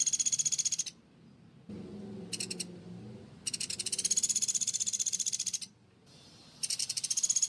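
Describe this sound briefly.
Pelatuk beras, a small pied woodpecker, calling in rapid, high-pitched rattling trills.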